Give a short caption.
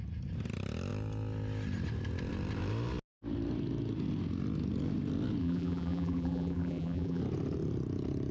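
Off-road dirt-bike engine noise, revving up and down under load.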